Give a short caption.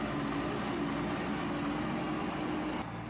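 Diesel engine of a JCB backhoe loader running steadily.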